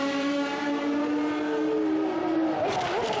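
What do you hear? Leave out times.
Ferrari V12 track cars running at high revs, a high-pitched engine note with many overtones.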